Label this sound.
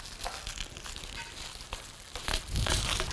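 shrink wrap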